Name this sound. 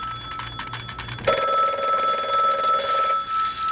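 telephone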